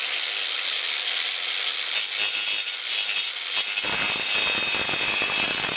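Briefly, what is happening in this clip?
Lightweight angle grinder with a metal, wood and concrete cutting blade, starting abruptly and running with a steady high whine while cutting into a metal spacer held in a vise.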